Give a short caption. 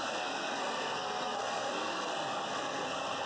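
Steady, even rushing noise of an aircraft in flight, heard from on board.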